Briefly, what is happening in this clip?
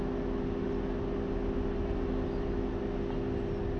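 A vehicle's steady running noise: a constant engine hum over a low rumble, holding unchanged throughout.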